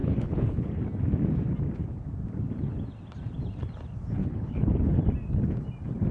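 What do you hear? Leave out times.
Wind buffeting the microphone: a low, gusting rumble that rises and falls, with a few faint ticks.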